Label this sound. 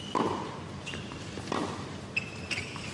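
tennis rally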